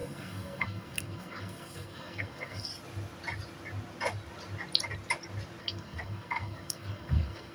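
A toddler eating a chocolate-coated cone ice cream: faint, scattered mouth smacks and little clicks from licking and biting it.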